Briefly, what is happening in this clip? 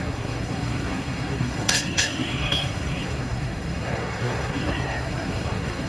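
Butcher's cleaver chopping goat meat on a wooden stump block, a few separate strikes.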